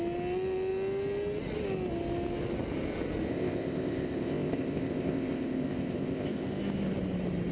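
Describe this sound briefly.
1995 Kawasaki ZX-6R's inline-four engine, heard from the rider's seat over wind rush. It holds a steady speed.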